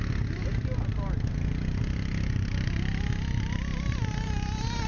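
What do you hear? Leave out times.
Electric motors of radio-controlled trucks whining, the pitch swooping up and down over and over as the throttle is worked. A steady low rumble runs underneath.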